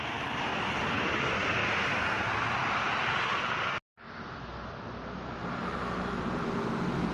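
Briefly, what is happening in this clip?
Highway traffic passing close by: buses, a van and a small box truck going past with steady engine and tyre noise.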